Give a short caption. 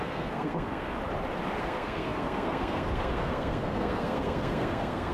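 Sea waves breaking and washing over rocks along a rocky shoreline, with wind rumbling on the microphone.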